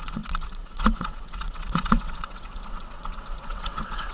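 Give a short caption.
Mountain bike rolling fast down a gravel track: tyres crunching over loose stones and the bike rattling over bumps, with the rear hub's rapid clicking buzz while coasting.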